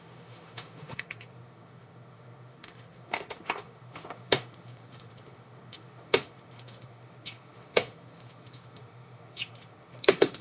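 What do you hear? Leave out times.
Kitchen prep handling sounds: scattered sharp clicks and knocks of eggs, utensils and a stainless steel bowl on the counter, with a stretch of plastic wrap crinkling.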